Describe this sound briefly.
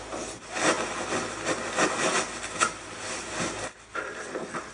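Duvets being snatched up and bundled in a hurry: irregular fabric rustling and swishing with scattered knocks and bumps.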